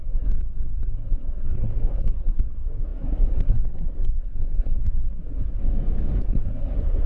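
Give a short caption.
Cabin noise inside a van-based minibus on the move: a steady low engine and road rumble. Frequent small knocks and rattles run through it, and the engine note glides up and down a few times as the bus changes speed.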